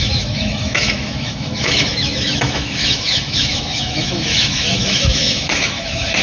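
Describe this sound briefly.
A flock of small birds chirping busily in the tree, with a handful of sharp clicks or knocks spread through it.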